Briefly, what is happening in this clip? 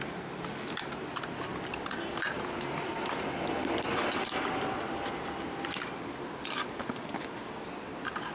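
Irregular small clicks, taps and light clatter of hard plastic and metal parts being handled: the circuit board and plastic body of a Kadosh K4.1M wireless handheld microphone being fitted together by hand.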